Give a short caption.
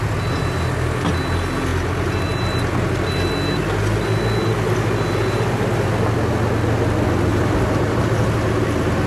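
Radio-controlled construction machines running with a steady, low engine sound.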